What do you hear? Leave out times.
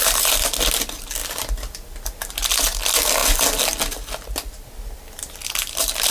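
Foil wrappers of Panini Prizm football jumbo card packs crinkling and tearing as they are ripped open by hand.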